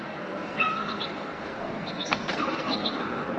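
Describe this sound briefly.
Birds calling: many short calls scattered through.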